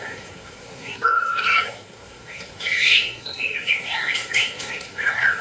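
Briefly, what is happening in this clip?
Caged songbirds calling in repeated bursts of varied chirps, whistles and sharp clicks, including two short, clear whistled notes.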